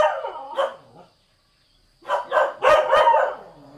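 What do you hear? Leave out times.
Village dogs barking in repeated bursts.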